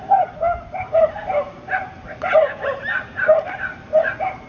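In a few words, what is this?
dog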